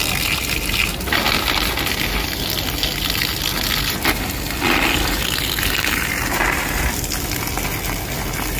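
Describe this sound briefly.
Water spraying from a garden hose onto potted plants and soil: a steady rushing hiss that grows louder at times as the stream strikes leaves and pots.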